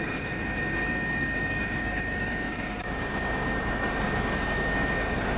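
Steady engine and airflow noise inside a small aircraft's cabin in flight, with a steady high whine running through it.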